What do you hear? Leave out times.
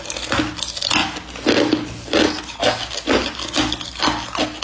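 Ice being bitten and chewed close to the microphone.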